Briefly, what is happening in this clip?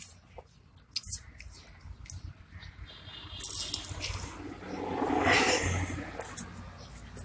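A toddler biting and chewing a sour green belimbing besi fruit: small crunching and wet clicking sounds.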